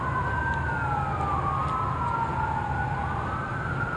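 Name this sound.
siren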